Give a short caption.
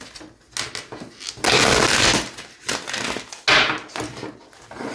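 Oracle cards being handled on a table.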